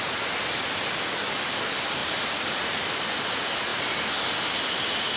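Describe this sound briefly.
Steady rushing outdoor forest ambience.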